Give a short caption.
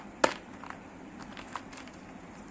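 Lumps of dry gray clay being handled in a plastic tray: a quick run of sharp clicks and small cracks.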